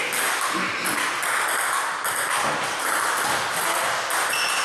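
Table tennis rally: the celluloid ball repeatedly clicked back and forth by bats and bouncing on the table, with more ball pings from neighbouring tables in the sports hall.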